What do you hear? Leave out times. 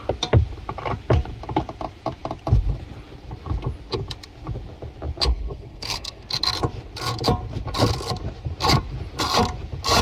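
Hand ratchet turning fasteners loose in short strokes.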